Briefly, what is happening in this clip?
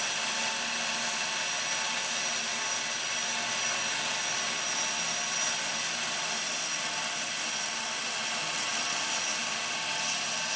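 CNC wire foam-cutting machine running as its wire slowly cuts through a polystyrene foam block: a steady mechanical whine with several held tones over a hiss, even throughout.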